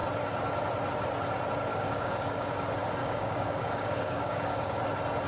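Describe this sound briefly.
Horizontal milling machine cutting steel with an insert milling cutter along the face of a weldment: a steady cutting noise over the machine's hum, with a constant whine.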